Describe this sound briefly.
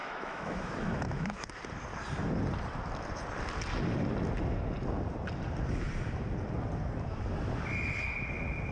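Ice hockey skating heard from a helmet-mounted camera: skate blades scraping and carving the ice, with wind rushing over the microphone and a few sharp stick or puck clacks.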